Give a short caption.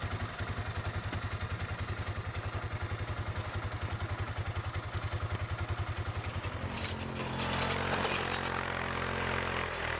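ATV engine running steadily at working speed while towing a ski-mounted trailer through snow.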